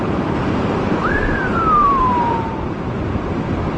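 Steady rushing of surf and wind on the shore, with one clear whistled note about a second in that jumps up quickly and then glides slowly down.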